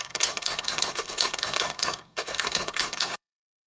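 Quick, even run of light, sharp clicks, about four or five a second, that stops abruptly about three and a half seconds in.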